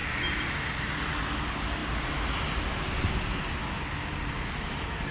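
Road traffic: vehicles passing on a road, a steady rush of engine and tyre noise.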